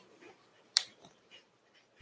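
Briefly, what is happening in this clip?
A handful of sharp clicks and taps from small objects handled on a desk.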